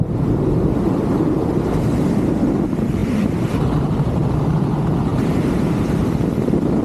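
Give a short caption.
Wind rushing over the camera microphone during a paragliding flight: a steady, loud, low rumble of air noise.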